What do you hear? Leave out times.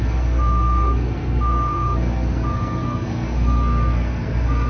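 A low, steady, pulsing rumble throughout.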